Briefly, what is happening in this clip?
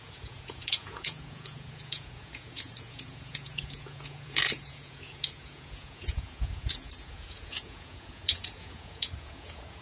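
Plastic parts of a Kotobukiya D-Style model kit clicking against each other as they are handled and pushed onto pegs and into slots: irregular sharp clicks, a few louder snaps among many small ones, with quiet between.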